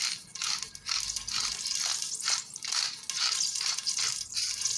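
Peppercorns being ground over the pot: short, even, crunching turns about two to three a second, with a steady hiss underneath from about a second in.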